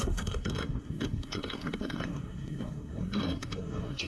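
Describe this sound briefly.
Handling noises on a plastic fishing kayak: irregular clicks, knocks and rattles as a freshly caught fish and lure are handled, over a steady low rumble of wind and water.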